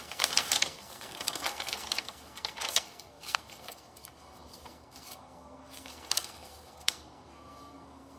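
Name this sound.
paper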